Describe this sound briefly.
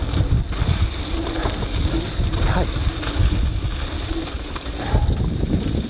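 Wind buffeting an action camera's microphone, mixed with mountain bike tyres rolling over a dusty dirt trail and the bike rattling, as it descends at about 12–15 mph.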